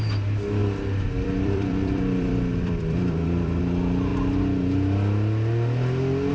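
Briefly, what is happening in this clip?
Turbocharged race engine of a 1991 Acura NSX hill-climb car, heard from inside the cockpit as it is driven hard.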